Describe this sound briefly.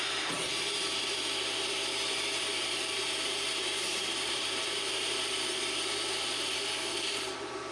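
A DC TIG welding arc on steel plate hissing steadily under a faint machine hum.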